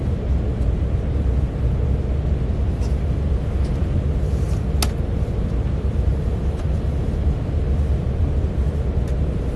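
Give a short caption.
Steady low rumble of a train running, heard inside the passenger car, with a few faint clicks.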